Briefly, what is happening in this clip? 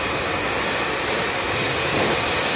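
Kärcher Mini electric pressure washer running steadily, its water jet spraying against an aluminium boat hull. It starts a moment in.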